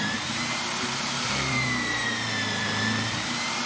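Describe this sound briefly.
Bosch GSB 21-2 RE corded drill in a drill stand, spinning up and running a 25 mm Forstner bit through multiplex plywood.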